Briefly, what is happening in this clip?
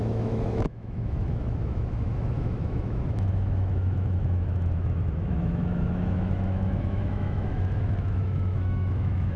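Triumph Speed Triple 1050's inline-three engine with an Arrow exhaust, heard from the rider's seat under way.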